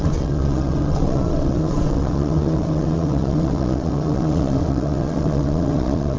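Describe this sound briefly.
Automated side-loader garbage truck's engine running steadily with a constant hum, and a few faint knocks over it.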